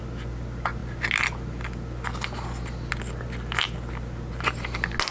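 Small hinged plastic box of taps being handled and snapped open, giving light clicks and rattles, with the sharpest click near the end.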